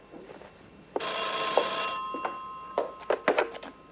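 A 1930s desk telephone's bell ringing once, starting about a second in and lasting about a second, then fading away. Several sharp knocks follow in the second half.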